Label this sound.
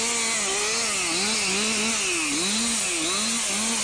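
chainsaw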